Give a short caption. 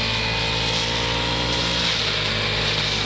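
Small motorcycle engine running steadily at low speed.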